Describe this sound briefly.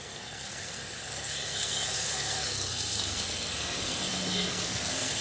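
Steady rain falling on trees and a wet road.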